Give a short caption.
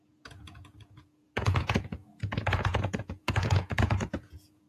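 Typing on a computer keyboard.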